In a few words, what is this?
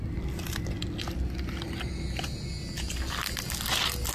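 footsteps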